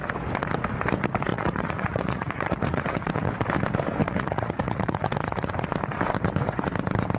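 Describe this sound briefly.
Sustained gunfire in a firefight: many rapid shots overlapping into a dense, continuous crackle, loud throughout.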